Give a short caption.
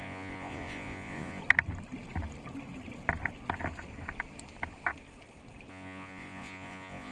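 Underwater sound heard through a camera housing: a steady low rumble with scattered sharp clicks.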